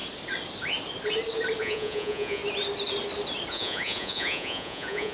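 Small birds twittering, with many short, quick chirps over a faint outdoor background. A steady low hum comes in about half a second in, holds for about two seconds, and returns near the end.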